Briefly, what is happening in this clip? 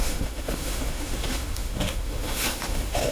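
Crunching and chewing of a frozen block of matcha shaved ice.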